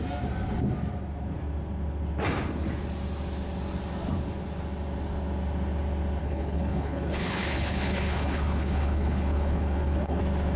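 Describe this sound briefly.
Stockholm Metro C6 subway car standing at a station platform: a steady low hum, bursts of air hiss, a few knocks and a long high beep.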